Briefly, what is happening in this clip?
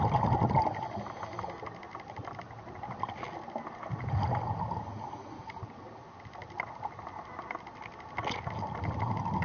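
A scuba diver breathing through a regulator underwater, recorded close by. Each breath is a short hiss on the inhale.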